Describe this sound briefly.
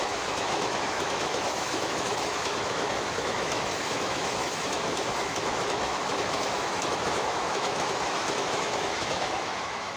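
Express passenger train hauled by a WAP-4 electric locomotive passing close at speed: steady wheel-on-rail noise from its coaches.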